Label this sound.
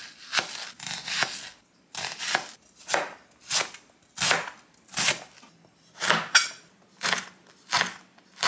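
water tap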